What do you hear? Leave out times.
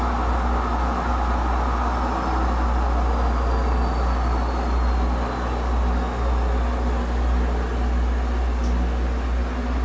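Whirlpool Duet Steam front-load washer spinning its drum at the maximum 1300 RPM spin speed: a steady motor hum and whir of the drum at high speed.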